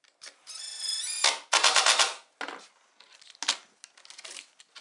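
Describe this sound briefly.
Cordless drill-driver driving screws into multiplex plywood panels.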